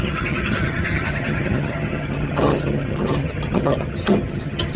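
A pickup truck's door handle is pulled and its latch clicks open: a sharp click just after four seconds in, the loudest sound. A few lighter knocks come before it. Under them runs a steady background of outdoor work noise, a lot of noise all around.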